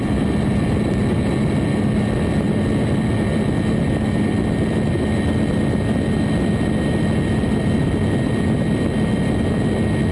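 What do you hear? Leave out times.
Suzuki V-Strom DL650's 645 cc V-twin engine running at high revs on the move, heard under heavy wind rush over the microphone. The sound stays loud and steady.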